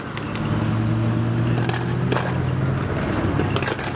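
Small car's engine and exhaust droning at steady revs, with a few sharp clicks or pops.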